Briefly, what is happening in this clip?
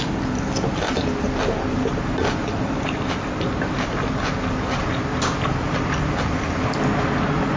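Close-miked chewing and mouth sounds of a person eating.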